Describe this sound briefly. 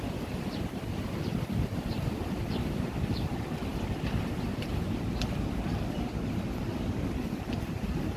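Shallow stream water running over rocks, with wind rumbling on the microphone.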